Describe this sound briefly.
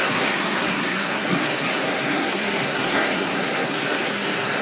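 Honda K20A 2.0-litre i-VTEC DOHC four-cylinder petrol engine running.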